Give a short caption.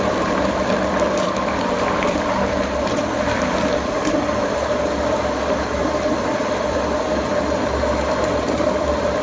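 An 8 lb vertical food cutter-mixer running steadily, its motor humming as the blades chop meat into a paste in the stainless-steel bowl.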